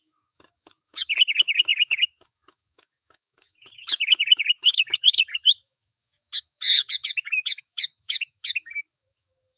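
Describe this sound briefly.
Sooty-headed bulbul lure call.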